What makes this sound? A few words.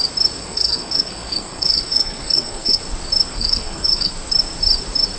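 chirping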